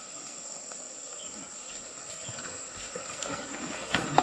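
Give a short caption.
Steady high-pitched chorus of insects, unbroken throughout, with a few short bursts of rustling and knocking.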